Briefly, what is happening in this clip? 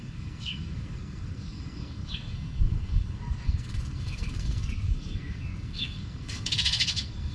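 Wild songbirds chirping, short separate calls scattered throughout over a low outdoor rumble.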